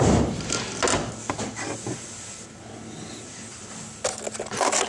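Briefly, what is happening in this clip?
Irregular clinks, knocks and rattles of metal hardware being handled: a regulator, its bracket and a bolt being fitted by hand in an engine bay.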